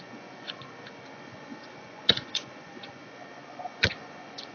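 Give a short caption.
Scattered keystrokes on a computer keyboard.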